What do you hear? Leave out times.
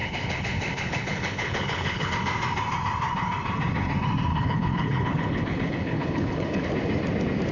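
Ride-on miniature train cars rolling past on the track, their wheels clicking rapidly and evenly over the rail joints.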